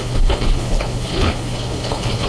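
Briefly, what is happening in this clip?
Scattered rustling and knocking of gifts and packaging being handled, a dozen or so short sharp noises, over a steady low hum.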